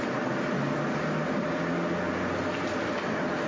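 Steady background hiss with a faint hum in a meeting room, no speech.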